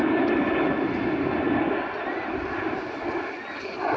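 Steady low drone of a distant engine, slowly fading away under outdoor ambience.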